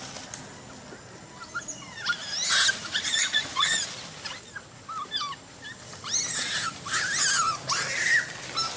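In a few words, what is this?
macaque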